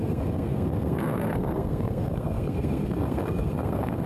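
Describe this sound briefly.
Wind buffeting the onboard camera's microphone on a Bixler electric RC plane in flight, a loud steady rush of noise, with a faint high whine at times.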